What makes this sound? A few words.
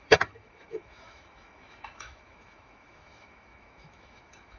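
clicks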